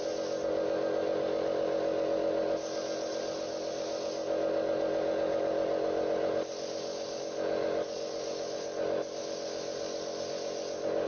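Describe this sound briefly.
Paint spray gun spraying primer, hissing in repeated spurts with short breaks as the trigger is pulled and released, over a steady motor hum.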